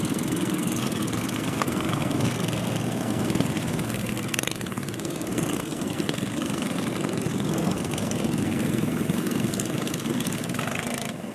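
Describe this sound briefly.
A stream of mini bikes' small engines running together as they ride past, several overlapping engine notes rising and falling as riders blip the throttle.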